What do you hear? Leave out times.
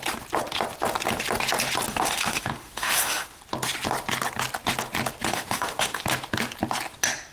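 Metal fork beating creamed butter and sugar by hand in a stainless steel bowl: rapid scraping and clinking of the fork against the bowl in three spells with short pauses, ending with one sharp tap on the bowl.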